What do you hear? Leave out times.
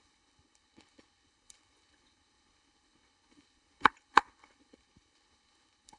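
Knife slicing a raw potato on a wooden cutting board.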